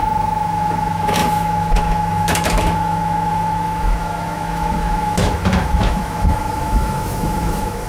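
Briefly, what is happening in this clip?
Steady hum of shipboard machinery with a constant high whine, broken by several sharp knocks and clicks.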